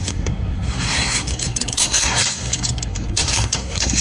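Steel tape measure being drawn out and slid across steel frame tubing: a scraping rub of the blade about half a second in, then two runs of sharp clicks and rattles from the blade and hook.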